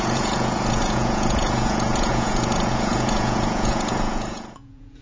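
Engine running steadily with an even, rhythmic lope, fading out about four and a half seconds in.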